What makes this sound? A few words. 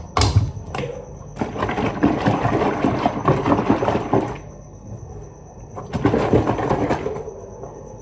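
liquid pouring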